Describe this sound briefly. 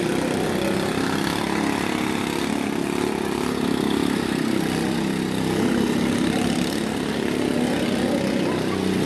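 Several riding lawn mower engines running together in a steady drone, with no clear crash or rev standing out.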